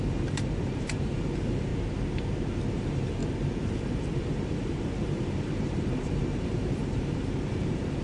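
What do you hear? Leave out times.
Steady low rumble of cabin noise inside an Airbus A319 airliner in flight.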